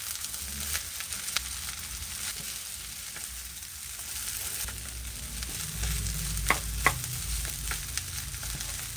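Fried rice sizzling in a stone-coated wok while a wooden spatula stirs and scrapes through it. Two sharp clicks come close together about six and a half seconds in.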